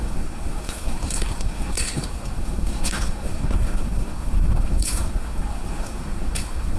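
Close-up chewing of a soft Krispy Kreme doughnut, with a scattering of short, sharp wet mouth clicks and smacks several times through.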